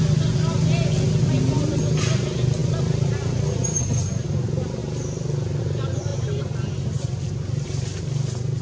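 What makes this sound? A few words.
engine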